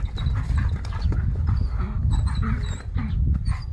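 A small dog making repeated short cries and panting sounds while it is being grabbed and pulled.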